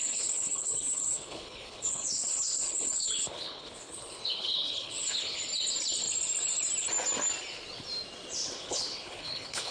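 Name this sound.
tent stake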